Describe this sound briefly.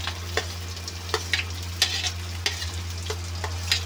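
Chopped onions sizzling as they fry in hot oil, the hiss starting just as they go into the pan.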